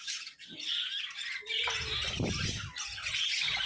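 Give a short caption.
A flock of budgerigars chattering and warbling nonstop, many birds at once, with scattered soft low thumps among the chirps.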